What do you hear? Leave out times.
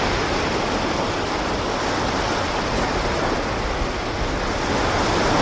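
Ocean surf.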